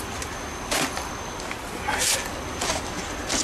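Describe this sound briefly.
Scattered clicks, knocks and taps as the mold panels and clamps are worked loose from freshly cast aircrete blocks.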